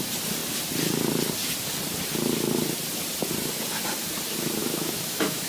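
Domestic cat purring faintly, the purr swelling in pulses about every one and a half seconds. Two small clicks come through, one midway and one near the end.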